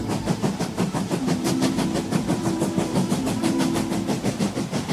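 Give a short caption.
A steam train running, with quick, regular chuffs. A steady low tone comes and goes under them.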